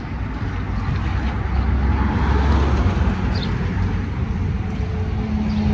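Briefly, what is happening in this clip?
Road traffic going by over a steady low rumble.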